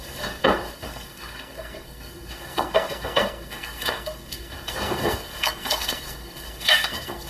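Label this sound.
water splashing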